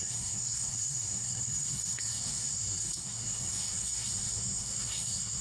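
Outdoor ambience: a steady high-pitched insect drone over a low rumble, with two sharp clicks about a second apart near the middle.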